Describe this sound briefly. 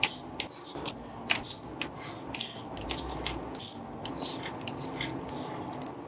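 Small magnetic balls clicking and snapping together in quick, irregular clicks as they are placed, with a few short scrapes in between.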